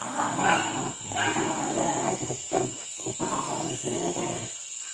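A pack of village dogs barking while hunting monkeys. A quick run of sharp barks comes in the first second and a half, then rougher, more ragged barking carries on.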